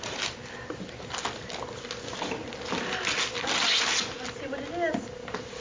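Gift-wrap paper being torn and crinkled off a present's box in a series of short rips, the loudest about three and a half seconds in.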